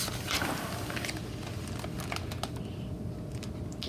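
A page of a hardcover picture book being turned: a brief paper swish with a sharp tap about half a second in, light handling clicks, and another sharp tap near the end.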